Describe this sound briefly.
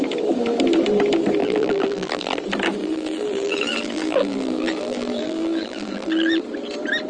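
Oil filter housing cap being unscrewed from the engine.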